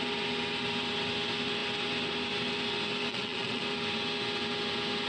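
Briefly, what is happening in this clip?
Band sawmill running steadily as its blade cuts along a terap log, a continuous machine hum with a hissing cut noise.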